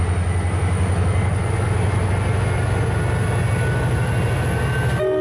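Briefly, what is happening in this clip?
Diesel locomotive engine running with a loud low rumble and a high whine that rises slowly.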